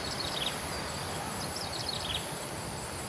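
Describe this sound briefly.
Outdoor ambience: a steady, high insect drone over a faint hiss.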